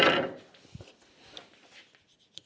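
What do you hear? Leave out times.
Small hand saw cutting a shallow rebate into a wooden block.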